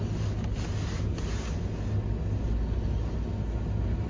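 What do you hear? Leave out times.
Steady low rumble of the Sunrise Express sleeper train running, heard from inside a compartment.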